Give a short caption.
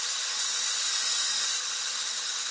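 Power drill running steadily as a twist bit drills into a broken steel bolt in a tractor axle hub flange.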